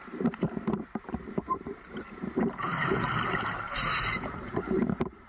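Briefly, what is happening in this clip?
Scuba diver breathing through a regulator underwater, each breath bringing a burst of bubbling exhaust bubbles and a short hiss.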